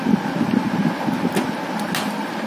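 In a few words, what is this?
screwdriver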